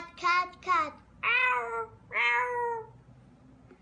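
A young girl's voice imitating an animal call in high, falling, cat-like or moo-like calls. There are three short calls in the first second, then two longer drawn-out ones.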